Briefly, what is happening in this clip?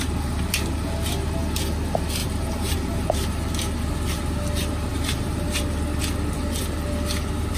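Thick coconut-milk sauce simmering around a pomfret in a non-stick frying pan, with irregular small pops and crackles as it comes to the boil, over a steady low hum.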